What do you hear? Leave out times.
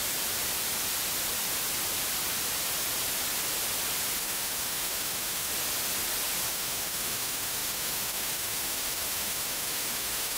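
Loud, steady static hiss filling the audio track, unchanging throughout, with no match sounds heard through it.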